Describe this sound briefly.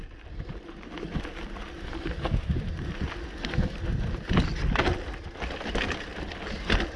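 Commencal Meta HT AM hardtail mountain bike riding down a rocky path: tyres crunching over rock and grit, with frequent sharp knocks and rattles from the bike as it bumps over stones, and a low rumble of wind on the microphone.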